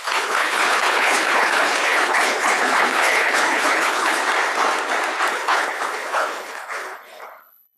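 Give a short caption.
Congregation applauding.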